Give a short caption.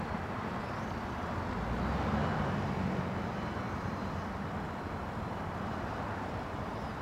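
Goodyear blimp's engines and propellers running steadily at low power while it is held on the ground.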